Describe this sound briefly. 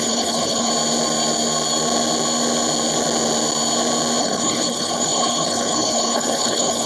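A drone's electric motors and propellers whirring steadily, picked up close by the camera on board: a constant whine with several held tones that stays the same throughout.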